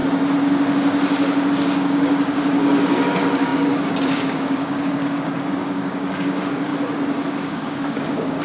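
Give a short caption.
A bus engine running steadily with a low, even hum, with a few light clicks of movement over it.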